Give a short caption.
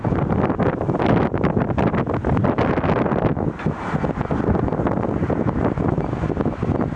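Steady rumble of a container freight train moving slowly through a rail yard behind a Class 66 diesel locomotive.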